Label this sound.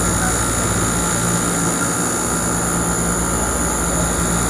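hum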